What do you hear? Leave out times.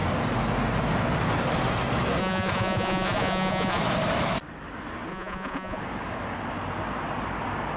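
Busy road traffic passing the roundabout: a steady rush of tyres and engines that swells as vehicles go by.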